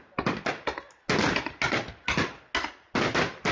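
Fireworks going off: a quick, irregular series of sharp bangs, about two or three a second, each dying away fast.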